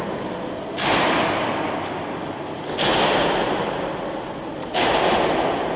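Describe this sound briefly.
Soldiers' boots striking a stone floor in unison in a slow ceremonial march step.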